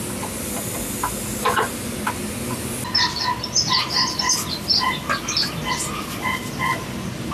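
Small animals chirping in quick short calls, many of them from about two and a half seconds in. Before that there are a few sharp clicks, the loudest pair just before one and a half seconds in.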